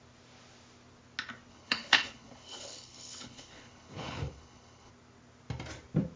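Clear acrylic insert ring clicking into the opening of an acrylic router-table plate: a few sharp plastic clicks, a brief scraping rub, then two duller knocks as the acrylic plate is handled on the trim router base.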